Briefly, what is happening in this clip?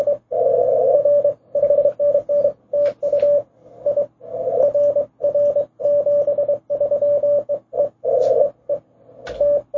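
Morse code (CW) tones from an amateur radio transceiver, a note of about 600 Hz keyed at a brisk pace through a full contact: a CQ call, a 599 signal report and a closing TU. A few passages come through louder and rougher, over a faint steady hum and band noise.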